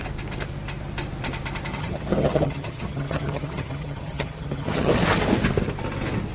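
Lifted Ram Power Wagon pickup's V8 engine running at a low, steady crawl over rocks. A few brief high-pitched squeals come from the truck, and there are louder grinding swells of tyres and rock about two and a half and five seconds in.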